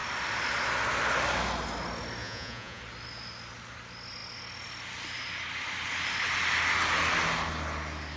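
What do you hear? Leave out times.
Outdoor evening ambience.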